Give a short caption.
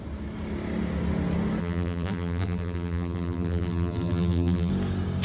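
An engine running steadily in the background.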